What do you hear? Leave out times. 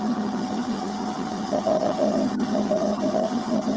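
Regenerative shortwave receiver hissing with static while a steady beeping tone is keyed on and off in runs of short beeps, an unidentified signal on the band.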